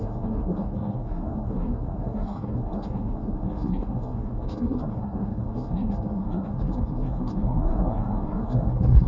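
Steady road noise inside a moving car's cabin on a highway: a low rumble of tyres and engine. A louder low thump comes about eight and a half seconds in.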